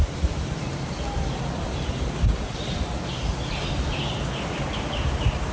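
A bird singing a quick run of short, high chirps in the second half, over a low outdoor rumble with a few soft thumps.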